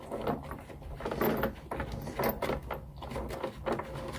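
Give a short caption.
Jindo dog eating from a plastic food bowl: a run of small clicks and crunches, with its tether chain clinking on the wooden deck.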